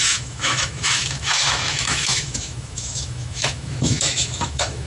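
Paper handled by hand: faint, irregular rustles and small taps of a planner page and sticker sheets being moved.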